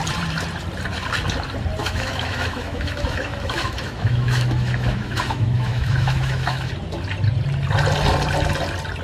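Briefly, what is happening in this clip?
Hands swishing and lifting leafy greens in a large aluminium basin of water.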